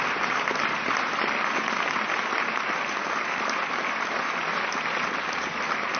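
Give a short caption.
A large theatre audience applauding steadily: dense, even clapping from many hands.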